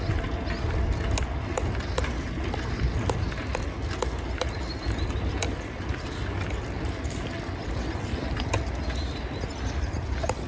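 Bicycle riding on a paved path: a steady low rumble of wind and rolling noise, with irregular sharp clicks and rattles from the bike and the handheld phone, a few of them louder near the end.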